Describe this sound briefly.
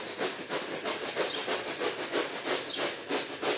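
Stiff-bristled push brush scrubbing a wet, soap-foamed rug in quick back-and-forth strokes.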